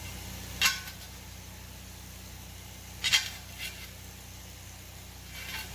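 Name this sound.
plasma cutter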